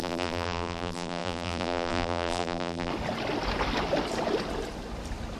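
Harbour ambience: a steady wash of water noise with a low rumble underneath.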